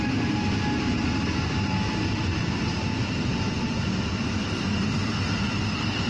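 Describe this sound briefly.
Koleje Mazowieckie EN57 electric multiple unit pulling out and accelerating away: rumble of the bogies with an electric motor whine that rises slowly in pitch, the whole sound fading as the train recedes.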